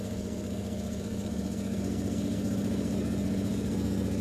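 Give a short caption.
Prototype 24-inch XBL² subwoofer playing a steady low bass tone free-air at long excursion (about 2 inches).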